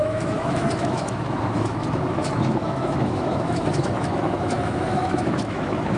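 Ride noise of a golf cart on the move: a steady rumble of tyres and motor, with a faint whine that drifts slightly higher and scattered small clicks and rattles.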